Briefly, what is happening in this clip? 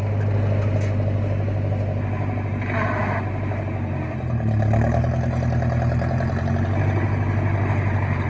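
Massey 50 tractor engine running steadily.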